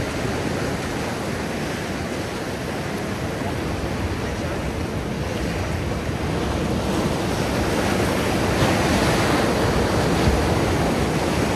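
Pacific Ocean surf breaking and washing up a sandy beach, a steady rush of waves that grows louder in the second half.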